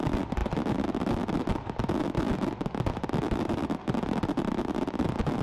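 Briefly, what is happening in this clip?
A dense finale barrage of aerial firework shells bursting in rapid, unbroken succession.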